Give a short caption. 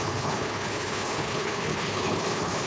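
Heavy diesel machinery, dump trucks and an excavator, running steadily.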